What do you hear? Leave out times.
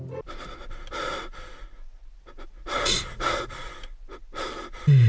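A person's breathy sighs and exhales.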